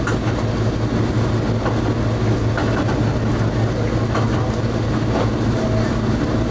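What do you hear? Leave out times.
Diesel railcar heard from the driver's cab while under way: a steady low engine drone.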